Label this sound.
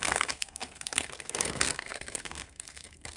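foil wrapper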